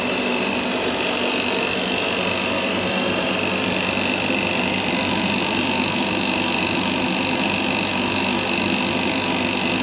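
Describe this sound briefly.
Electric damp-proof injection pump running steadily, a constant motor hum with a high whine, as it pumps damp-proofing fluid through hoses and probes into the brickwork.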